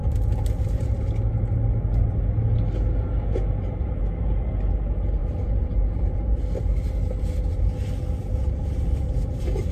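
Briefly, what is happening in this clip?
Steady low rumble of an idling semi-truck diesel engine, heard from inside the cab, with a few faint clicks and rustles.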